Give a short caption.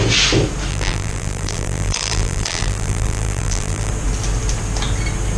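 Kitchen sounds at a gas stove while eggs are cracked into a frying pan.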